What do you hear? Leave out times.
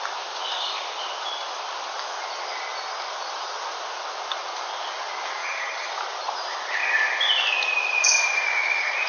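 Wild forest birds calling.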